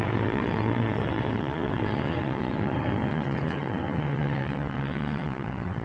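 Steady low rumble of vehicle engines running nearby, with a hum that shifts slightly in pitch.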